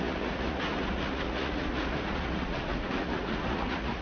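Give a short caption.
Two steam locomotives, NSWGR 30 class 3016 and 36 class 3642, double-heading a passenger train up a steep grade under heavy load. Their exhaust beats come in a fast, even rhythm, heard from a carriage window behind them.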